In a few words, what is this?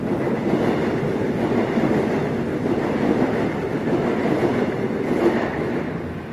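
train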